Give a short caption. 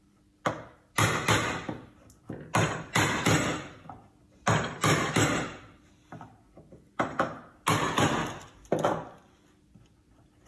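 Wooden mallet striking a mortise chisel driven into timber, chopping out a mortise.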